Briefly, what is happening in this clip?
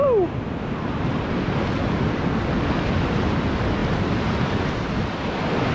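Whitewater rapid rushing steadily around a kayak running it, heard close to the water.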